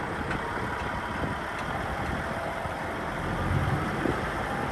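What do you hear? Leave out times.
Diesel engine of a 2005 Kenworth tri-axle log truck idling steadily.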